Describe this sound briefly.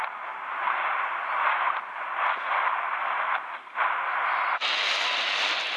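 Shortwave time-signal broadcast on 15.000 MHz heard through a portable radio's speaker: steady static and hiss with fading, and a faint 1 kHz tone in short broken pulses.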